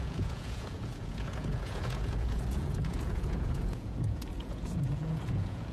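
Heavy rain hitting a car's windshield and roof, heard from inside the moving car, with scattered sharp taps over a low steady rumble of road and wind noise.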